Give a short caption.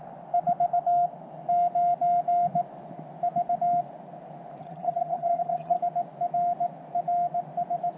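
Morse code (CW) from a portable ham radio transceiver: a single-pitch beep keyed on and off in dots and dashes throughout, over faint band hiss.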